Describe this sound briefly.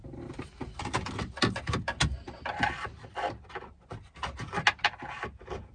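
Plastic centre-console trim and the gear-selector unit of a BMW X5 E70 being handled and pried with a screwdriver: irregular clicks, knocks and rattles.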